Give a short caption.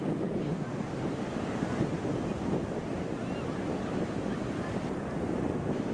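Fireworks display going off without pause, many bursts running together into a steady rumbling, crackling noise with no single loud bang standing out.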